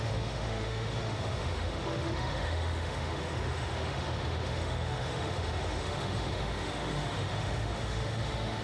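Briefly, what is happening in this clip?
Simulated diesel engine rumble from the sound modules of radio-controlled model construction machines and trucks, running steadily.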